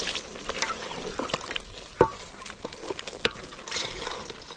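Meat stew sizzling in a metal pot as water is poured in from an enamel cup at the start, then stirred with a wooden spoon that knocks against the pot's side a few times, loudest about two seconds in.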